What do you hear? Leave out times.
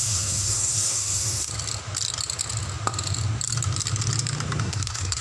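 Aerosol spray paint can spraying onto a car's alloy wheel.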